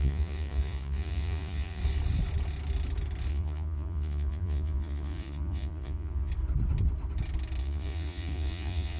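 A small sailboat's inboard engine running steadily under way at low revs: a low rumble with a steady hum over it.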